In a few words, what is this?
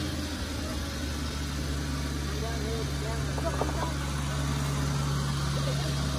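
truck engine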